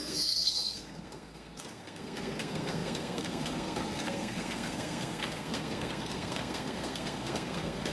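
Belt-driven chakki flour mill and its 10 hp electric motor starting on a test run after the motor's repair and bearing change. It builds up about one and a half seconds in, then runs steadily with a rattling clatter.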